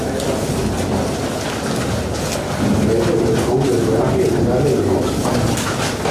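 Paper ballot slips rustling and being shuffled by hand over a background murmur of voices. A low wavering pitched sound joins in about halfway through.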